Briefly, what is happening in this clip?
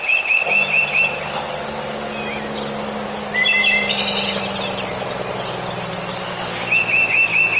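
A songbird singing two phrases.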